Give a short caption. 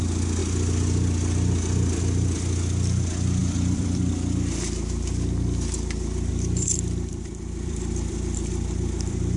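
A Dodge Neon SRT-4's turbocharged 2.4-litre four-cylinder idling steadily.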